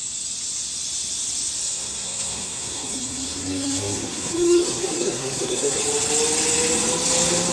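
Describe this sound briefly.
Keihan 6000-series electric train pulling out of the station.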